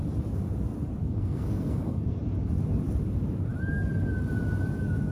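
Gentle ocean surf washing onto a sandy beach under a steady low rumble of wind on the microphone. About three and a half seconds in, a thin, steady whistle-like tone starts and holds for about two seconds.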